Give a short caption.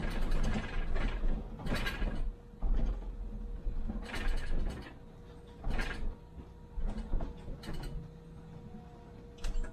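Inside a MAN Lion's City hybrid city bus.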